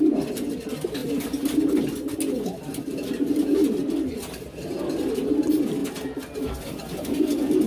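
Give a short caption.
Many domestic pigeons cooing continuously, their calls overlapping into a steady chorus.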